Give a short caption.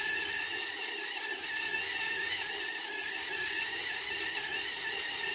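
Gawoody electric motor kit turning a 1Zpresso K Pro hand grinder, its burrs grinding very hard light-roast coffee beans at a near-Turkish fine setting. The motor and burrs run steadily.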